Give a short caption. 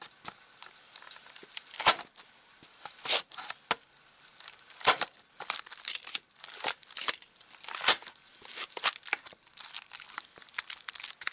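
Leather roper boots stomping on and crushing an empty onion container against concrete, with many irregular sharp crunches and crackles as it flattens.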